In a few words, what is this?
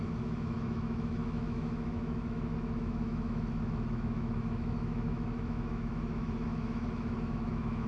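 motor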